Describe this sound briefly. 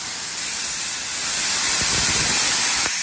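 Loud rushing hiss of a passing train.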